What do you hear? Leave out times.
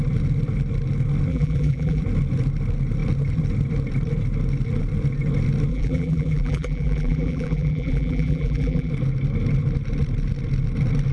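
Mountain bike riding fast on a dirt trail, heard from a camera on the front fork: a loud, steady rumble of wind on the microphone and tyre on dirt, with scattered clicks and knocks as the bike goes over bumps.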